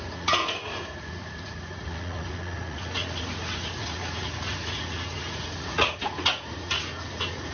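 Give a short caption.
A metal ladle clanking and scraping against a steel wok during stir-frying.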